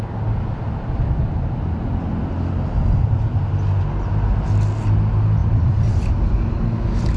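A steady low rumble like distant traffic or a motor, with three faint sharp clicks in the second half.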